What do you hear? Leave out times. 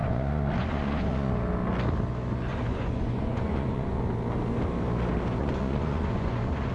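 Honda CBR250RR motorcycle engine running at a fairly steady pace while riding, its pitch shifting only slightly now and then. Wind buffets the microphone throughout.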